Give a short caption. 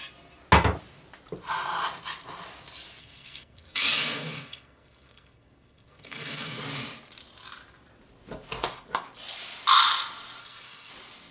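Brown rice being prepared: several short rustling scoops of grain from a rice bin.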